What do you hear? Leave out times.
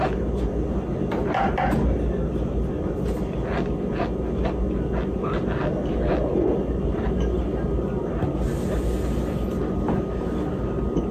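Dry cornstarch being chewed by mouth.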